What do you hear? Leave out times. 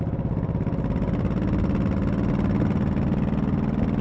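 Honda Shadow 1100 V-twin motorcycle engine running while riding.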